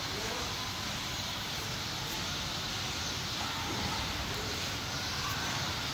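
Steady low rumbling noise with no clear events in it.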